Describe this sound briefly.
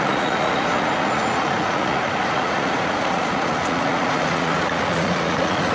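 Steady road-traffic noise from cars and trucks starting to drive over a railroad grade crossing.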